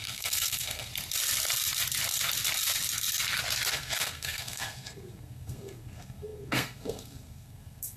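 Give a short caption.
Small plastic bags of beads crinkling and rustling as they are handled and set into a plastic organizer box, with clicks and taps of plastic on plastic.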